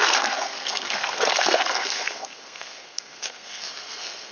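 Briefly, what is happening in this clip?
Kayak paddle strokes: the blades splashing and water dripping and trickling.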